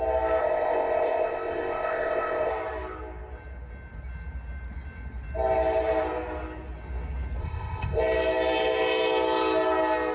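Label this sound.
train horn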